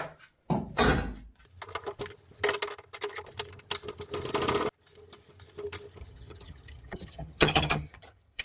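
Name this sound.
hiss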